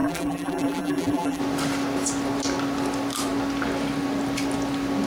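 Scattered sharp clicks and small crackles of cooked Dungeness crab shell being picked apart with crab picks and fingers, with soft wet squishing, over a steady low hum.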